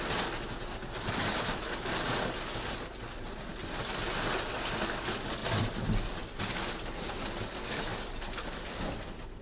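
Cardboard box being handled right against the microphone: uneven scraping and rustling of cardboard that swells and fades, with a couple of dull thumps about five and a half seconds in.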